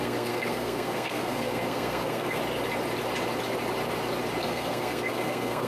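Aquarium filtration running: steady bubbling and trickling water over a constant low electric pump hum, with scattered small pops and drips.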